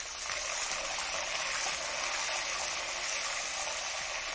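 Fresh curry leaves sizzling hard in hot sesame oil in a clay pot, along with a tempering of mustard seeds, cumin, fenugreek and dried red chillies. The sizzle gets louder about half a second in and then holds steady.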